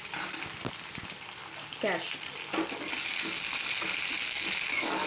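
A tempering of cashews, cumin, pepper and curry leaves sizzling in hot ghee and oil in a kadai. There are a couple of sharp clicks about half a second in as the cashews go in, then a steel spoon scraping and stirring. The sizzle grows louder in the second half.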